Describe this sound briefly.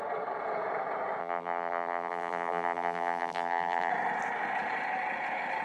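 Radio-controlled Mercedes-Benz tipper truck model driving, its sound module playing a steady simulated truck engine.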